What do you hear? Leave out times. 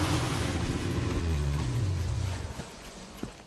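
Snowmobile engine whine sliding down in pitch and fading away as the machine skids off across the ice.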